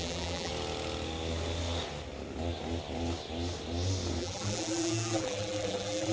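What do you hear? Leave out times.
Two-stroke string trimmer running at high revs while cutting grass, its engine pitch dipping and picking up again several times as the line bites into the turf.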